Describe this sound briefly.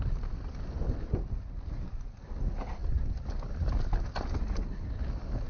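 Wind buffeting the microphone of a helmet or chest camera on a mountain bike riding fast down a dirt trail, with the bike's tyres, chain and frame rattling and knocking over bumps.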